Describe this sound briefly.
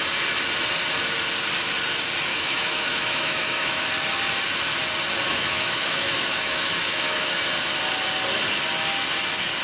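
Hand-held electric angle grinder with a buffing wheel running steadily while polishing a steel plate, the spinning wheel rubbing across the metal. The motor's whine drifts slightly up and down in pitch as the pressure on the work changes.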